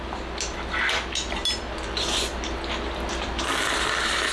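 Takeout tableware being handled: a few light plastic clinks and taps as the lid comes off a plastic noodle bowl, then a short rustle near the end.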